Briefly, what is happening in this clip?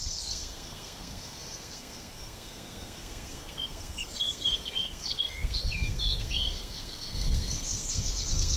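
Outdoor ambience of birds chirping and a steady high insect buzz.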